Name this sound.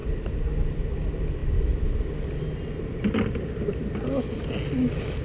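handling noise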